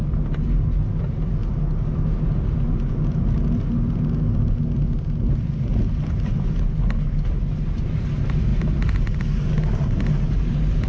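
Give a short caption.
Steady low road and engine rumble of a car driving through light rain, heard inside the cabin, with tyre hiss on the wet road and a few scattered light ticks.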